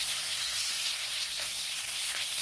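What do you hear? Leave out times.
Cashews and raisins sizzling in hot ghee in a wok. The sizzle is loudest as they go in and slowly dies down.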